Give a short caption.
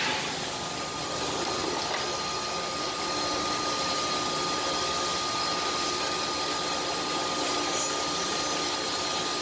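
CNC router running in its enclosure.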